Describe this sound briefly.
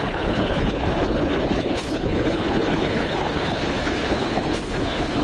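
Northern Rail diesel multiple unit trains at a station platform: diesel engines running and wheels rumbling on the track, with a few sharp clicks.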